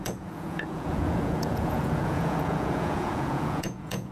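Claw hammer tapping a 17 mm socket to drive a new tilt-and-trim dust seal into its cap: two taps just after the start and three quick taps near the end. Between them, a steady low rushing noise lasts about three seconds.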